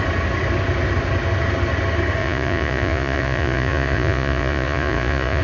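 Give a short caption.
Steady low machine hum with a few faint steady tones above it, unchanging throughout.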